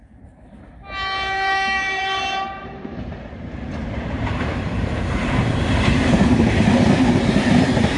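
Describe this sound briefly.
An Irish Rail Mk4 intercity train hauled by a Class 201 diesel locomotive passes through the station at speed without stopping.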